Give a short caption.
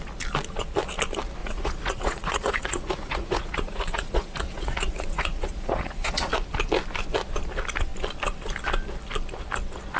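A person chewing and eating close to the microphone, a mouthful of tuna kimchi stew giving many small mouth clicks.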